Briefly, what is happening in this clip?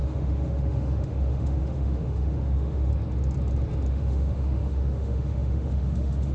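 Steady low drone of a lorry's engine and tyres at motorway speed, heard from inside the cab, with a faint steady whine over it.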